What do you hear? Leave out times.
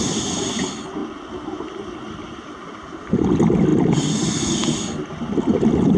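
Scuba diver breathing through a regulator underwater: a short hiss on each inhale.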